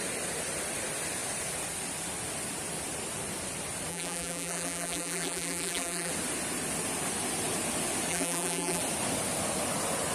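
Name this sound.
stream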